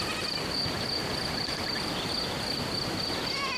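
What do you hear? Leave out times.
Two faint bleats from miniature goats.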